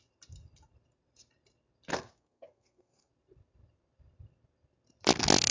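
Scattered light metallic clicks and taps, with a sharper click about two seconds in, then a loud, brief rustling burst near the end as the camera is picked up and handled.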